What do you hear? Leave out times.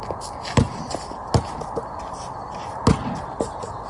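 Basketball bouncing on a concrete driveway: single sharp thuds at uneven gaps.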